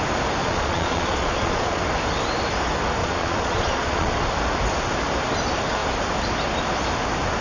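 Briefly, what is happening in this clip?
Grey-streaked flycatcher giving faint, thin, high notes now and then, over a steady high-pitched insect drone and a constant background hiss.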